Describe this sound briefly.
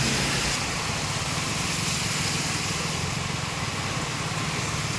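Vehicles driving through floodwater on a road: engines running and water sloshing and splashing around the tyres.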